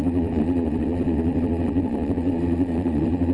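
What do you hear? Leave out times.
Midget race car's engine heard on board, running steadily at a fairly low, even speed while the car trails the pace truck under caution.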